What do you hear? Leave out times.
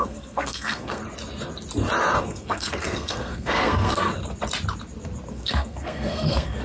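Close-miked wet chewing and slurping of spicy instant fire noodles, with several louder slurps spread through.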